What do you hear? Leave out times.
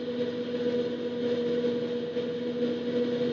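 Self-propelled forage harvester chopping maize for silage.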